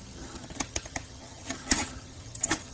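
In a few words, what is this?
wire cutters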